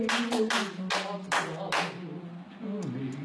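Hand clapping in a steady beat, about two to three claps a second, stopping about two seconds in, with a low voice holding a note underneath.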